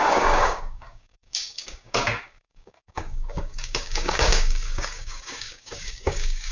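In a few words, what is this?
plastic wrap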